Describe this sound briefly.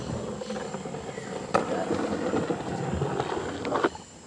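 Canoe paddle strokes on a wooden canoe.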